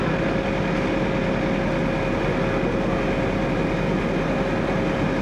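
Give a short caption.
Fire engine running steadily: a dense, even drone with a steady held tone through it.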